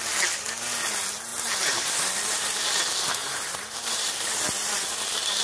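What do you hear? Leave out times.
Lapusen mini cordless battery grass trimmer running and cutting grass: a motor whine that dips in pitch and recovers over and over as the cutting head bites into the grass, with a few sharp ticks.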